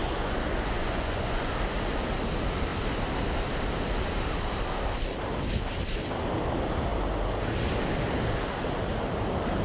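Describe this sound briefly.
Freefall wind rushing hard over a helmet camera's microphone, a steady loud roar of air.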